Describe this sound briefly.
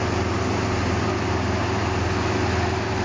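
Heavy diesel concrete-placing machinery, a concrete pump truck among it, running steadily: an even engine drone with a steady hum, unchanging throughout.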